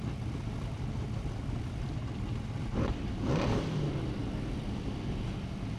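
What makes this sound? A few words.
buggy engine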